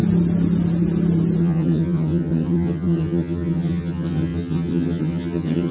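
Steady low mechanical drone with a hum, like a motor running, that fades out about five seconds in, over a constant high hiss.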